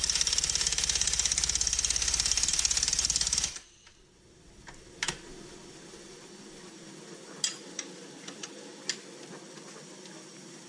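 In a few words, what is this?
impact wrench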